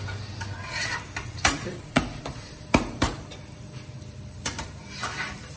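Metal spatula clacking and scraping against a tawa while working a paratha: a series of sharp, irregular knocks, several of them loud.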